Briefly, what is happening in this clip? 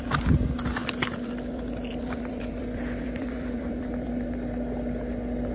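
Mahindra Scorpio N's 2.2-litre diesel engine running with a steady hum at a slow crawl.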